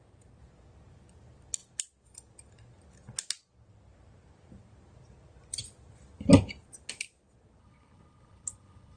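Sharp clicks and taps of plastic phone parts being handled and fitted together on an LG V20, in scattered clusters, with one heavier knock about six and a half seconds in.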